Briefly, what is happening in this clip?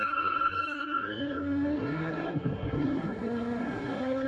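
BMW E36 328i's M52B28 straight-six accelerating hard from inside the cabin.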